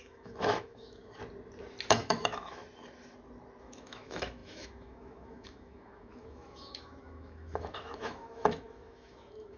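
Metal spoon clinking and scraping against a ceramic plate during a meal, in scattered sharp knocks about a second apart, with some chewing in between.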